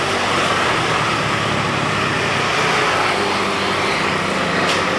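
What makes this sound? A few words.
road traffic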